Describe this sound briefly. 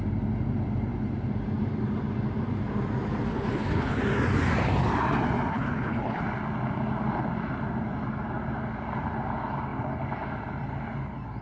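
Highway traffic going past.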